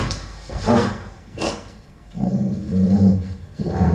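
Two American Staffordshire Terriers play-fighting: a few short harsh snarls in the first two seconds, then long low growls from about halfway.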